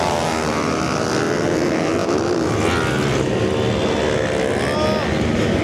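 Many small motorbike and scooter engines idling and revving together, several engine notes overlapping and rising and falling, loud and continuous.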